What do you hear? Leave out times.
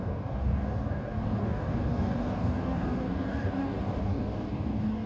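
An InterCity train double-headed by a MÁV class 630 'Gigant' and a class 433 'Szili' electric locomotive, running along the track with a continuous rumble of wheels on rails and shifting electric drive tones.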